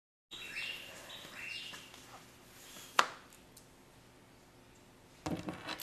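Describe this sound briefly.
Knocks and clatter of things being handled in a quiet room.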